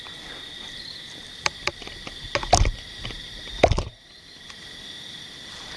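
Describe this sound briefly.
Steady high-pitched chorus of night insects.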